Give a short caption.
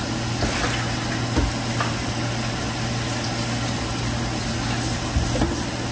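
A steady machine hum with a hiss under it, with a few faint light taps as sliced ginger and scallions are dropped by hand onto fish in a bowl.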